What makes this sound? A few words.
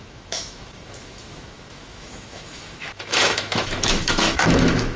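door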